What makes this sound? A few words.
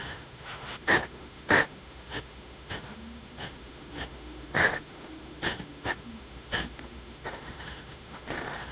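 fountain pen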